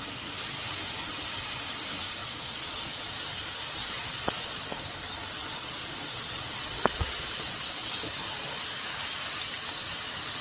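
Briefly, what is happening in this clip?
Okra strips coated in gram-flour batter deep-frying in hot oil in a kadai over medium heat: a steady sizzle, with a few sharp clicks.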